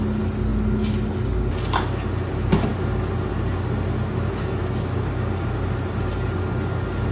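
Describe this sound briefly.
Working sounds in a bakery kitchen: a steady machine hum under occasional knocks and clatter.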